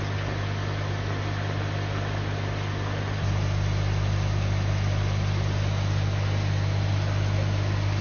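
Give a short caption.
Steady low hum of aquarium air pumps and filters running in a fish hall full of tanks.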